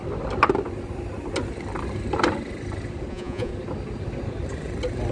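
Foosball table in play: the ball and plastic players knocking and clacking irregularly as the steel rods are spun, over a steady low rumble of background noise.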